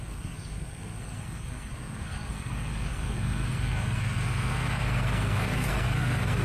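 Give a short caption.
Outdoor background noise.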